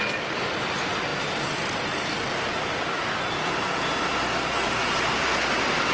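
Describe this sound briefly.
Busy road traffic: a steady mix of motorbikes, a city bus and heavy lorries passing.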